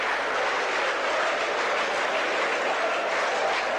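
Theatre audience applauding steadily.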